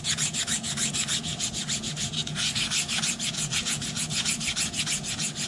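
Small file rasping back and forth along the inside edge of a phenolic (Formica) template, in quick, even strokes, smoothing the flats left by a Dremel cut.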